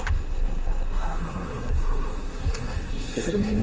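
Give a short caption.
A few faint computer-mouse clicks at a desk.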